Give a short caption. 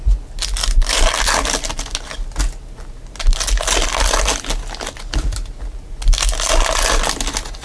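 Foil trading-card pack wrappers being torn open and crinkled, one after another.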